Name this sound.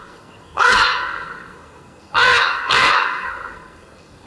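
crow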